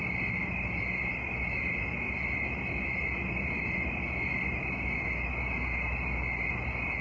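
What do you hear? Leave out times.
A chorus of crickets trilling, one steady unbroken high-pitched chirr, over a faint low rumble.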